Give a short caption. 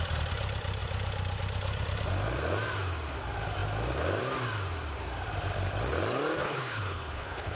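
Porsche 914 1.7/1.8 air-cooled flat-four running through a factory-style exhaust.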